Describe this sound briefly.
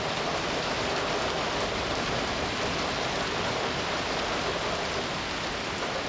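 Heavy rain pouring steadily onto standing water and waterlogged grass, a dense continuous hiss of drops splashing into puddles.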